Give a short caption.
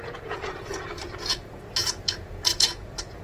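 A person drinking from a large glass jar: quiet, irregular swallows with small mouth and glass clicks.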